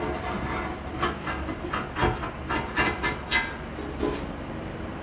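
Gloved hand scrubbing the inside of a Jeep Cherokee XJ oil pan to clean it for a new gasket: faint, irregular short rubbing and scraping strokes.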